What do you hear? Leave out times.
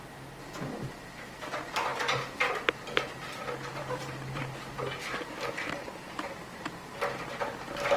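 Cat's claws scratching and pawing at a sisal-rope scratching post: two bouts of quick, rasping strokes.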